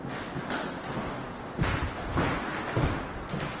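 Footsteps on a wooden floor: several dull thuds a little over half a second apart, starting about two seconds in.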